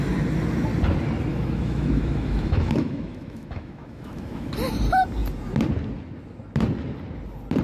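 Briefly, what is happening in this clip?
Aerial firework shells bursting overhead as sharp bangs, each trailing off briefly.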